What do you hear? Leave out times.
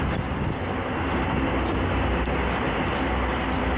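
A train rolling past: a steady rumble and rushing noise.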